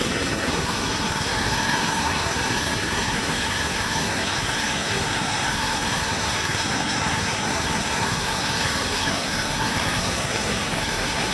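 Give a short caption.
1996 John Deere LX176 lawn tractor's Kawasaki FC420V single-cylinder engine running steadily, revived after sitting for years and running on old gas without the carburettor being gummed up.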